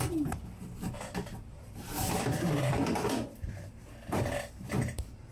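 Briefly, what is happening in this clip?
Plastic bathroom exhaust fan cover being fitted to the ceiling: its clips are slid into the notches of the metal fan housing, giving irregular clicks, knocks and short creaks over a steady low hum.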